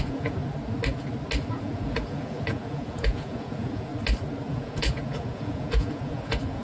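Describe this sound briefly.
Small kitchen knife cutting cherry tomatoes on a bamboo cutting board.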